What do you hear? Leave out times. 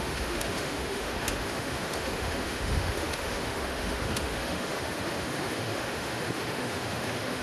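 Creek water running steadily, with a few faint clicks.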